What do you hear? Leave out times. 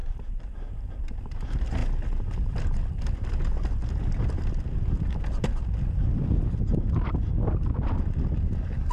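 Mountain bike ridden along a dirt singletrack: a loud rumble of wind on the bike-mounted camera's microphone and of tyres on dirt, with frequent rattles and knocks from the bike as it goes over bumps.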